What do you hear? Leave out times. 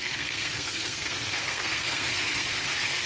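Kebab patties shallow-frying in hot oil in a pan: a steady sizzle.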